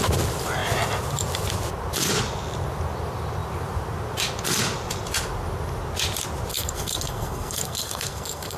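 Gas blowback airsoft M4 rifle firing single shots, heard as sharp cracks. The loudest come about one and a half seconds in and again just under four and a half seconds in, followed by a string of lighter clicks near the end. Clothing rustles against the grass at the start as the shooter gets down prone.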